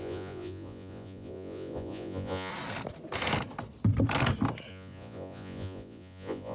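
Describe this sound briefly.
Pigeons cooing.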